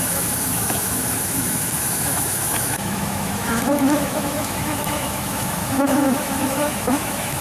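Insects buzzing and chirring steadily, with a high-pitched layer that cuts off about a third of the way in. A few short pitched calls break through about halfway and near the end.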